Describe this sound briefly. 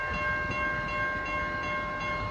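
GO Transit diesel commuter train approaching from a distance.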